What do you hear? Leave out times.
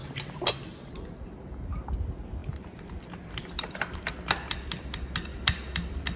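Chopsticks and spoons clinking and tapping against ceramic bowls and plates during a meal: scattered light clicks.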